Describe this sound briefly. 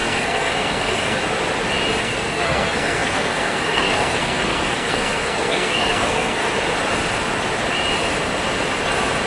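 A steady, even rush of indoor background noise with a murmur of distant voices.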